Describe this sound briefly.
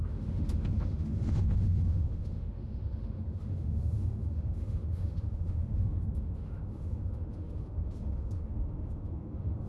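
Steady low road and engine rumble inside a moving Hyundai Creta's cabin, with a few faint clicks.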